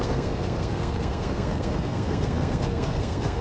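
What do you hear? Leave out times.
Heavy wind noise on a helmet-mounted camera riding a motorcycle at road speed, with the bike's engine running underneath.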